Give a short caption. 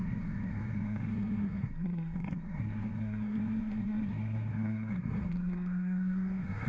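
Ford Escort RS2000's four-cylinder engine running hard under load, heard from inside the cabin.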